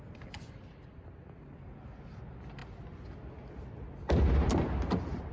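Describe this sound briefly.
Car doors being worked on a Honda.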